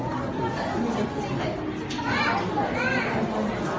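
Crowd chatter: several people talking at once, with a laugh at the start and a high-pitched voice rising and falling twice about two to three seconds in.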